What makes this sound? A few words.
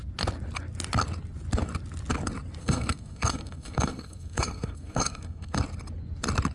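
digging tool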